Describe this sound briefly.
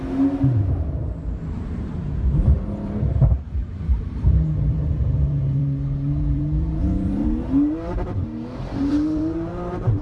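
Porsche 911 flat-six engine through an aftermarket exhaust. It comes off the throttle, pulls up through two gears with quick upshifts.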